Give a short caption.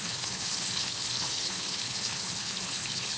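Potato chunks frying in hot oil in a kadhai, a steady, even sizzling hiss.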